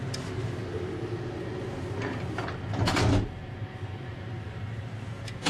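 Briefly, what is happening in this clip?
Interior sliding glass door of an RhB Allegra ABe 8/12 electric train working.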